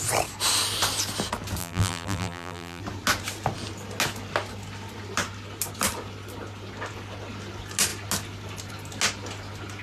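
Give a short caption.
Wood fire crackling in a wood-burning stove.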